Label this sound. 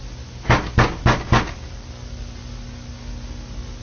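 door knock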